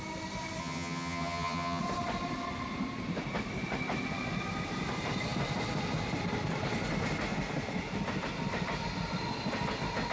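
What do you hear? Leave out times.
A Comeng electric suburban train passes at speed, with its traction motors whining and its wheels clicking over the rail joints.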